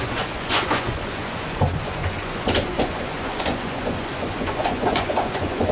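Irregular light clicks and soft knocks, roughly one or two a second, over a faint steady hiss.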